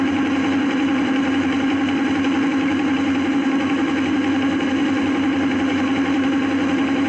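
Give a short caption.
John Deere 3650's six-cylinder diesel engine running steadily at a constant pitch under heavy load during cultivation of heavy clay soil, with the mounted implement's rumble mixed in.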